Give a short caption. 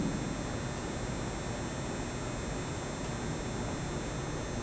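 A steady machine-like hum and hiss with no clear rhythm, a little louder than the room tone before it.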